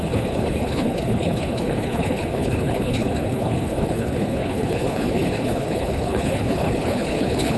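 Steady cockpit noise of an airliner in flight through heavy rain, a constant rush of air and engines, with faint scattered ticks over it.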